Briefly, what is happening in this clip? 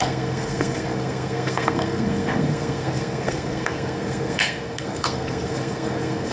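Handling noise from a black rubber sleeve being stretched and fitted onto a SMOK G-Priv box mod: soft rubbing with scattered light clicks and taps, and a handful of sharper snaps. A faint steady hum runs underneath.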